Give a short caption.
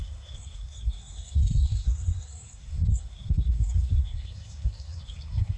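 Wind gusting and buffeting on the microphone in uneven bursts, with faint high bird chirps and short trills behind it.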